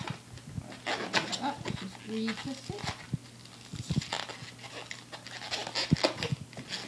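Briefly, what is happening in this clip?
Inflated latex twisting balloon being squeezed and twisted by hand: irregular squeaks and rubbing crackles of rubber on rubber as the bubbles are wound together.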